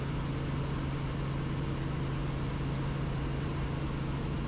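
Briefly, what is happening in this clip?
Helicopter's engine and rotor running steadily: a constant drone with a strong low hum.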